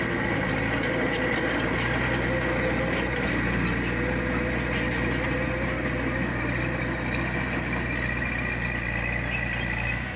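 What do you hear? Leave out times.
Heavy diesel machinery engine running steadily under load.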